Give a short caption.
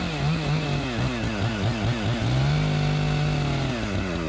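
Excavator engine running steadily.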